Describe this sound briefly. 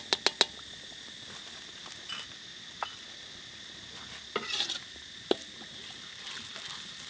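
Metal ladle stirring and scraping sauce in a steel wok, with sharp clinks of the ladle against the pan in irregular runs.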